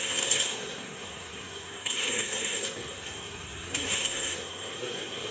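Stick (arc) welding on a broken wheel stud in a truck hub: three short crackling arcs, each under a second, as weld is built up on the stud stub so that it can be backed out.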